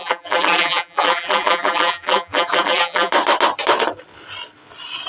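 Small plastic toy pot clicking and scraping as it is handled, turned and slid across a board: a quick, uneven run of clicks, about four or five a second, that stops near the end, followed by two faint rustles.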